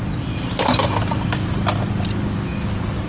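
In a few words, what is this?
rummaging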